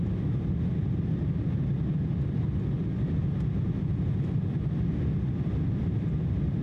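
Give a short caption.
Steady, deep cabin noise inside an Embraer E170 airliner on final approach: its General Electric CF34 turbofan engines and the airflow over the fuselage make an even rumble that does not change.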